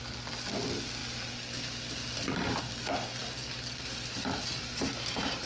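Rice with grated carrot sizzling in a metal pot on a gas stove while a spoon stirs it, with a steady sizzle and several short scrapes and knocks of the spoon against the pot, the loudest about two seconds in.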